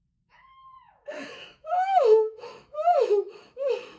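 A woman crying: after a brief silence, a thin high whimper, then a run of about four loud sobbing wails, each falling in pitch.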